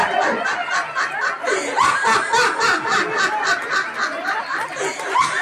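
A woman laughing loudly and at length into a handheld microphone.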